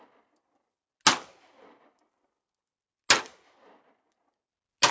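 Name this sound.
pistol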